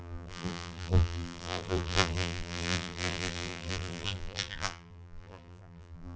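Rustling, crackling noise with many sharp clicks and cracks, dying away about four and a half seconds in.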